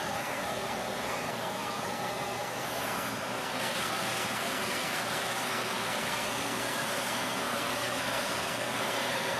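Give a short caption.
Handheld gas torch burning with a steady rushing hiss as its flame is played over a heat-shrink boot on a coaxial cable splice.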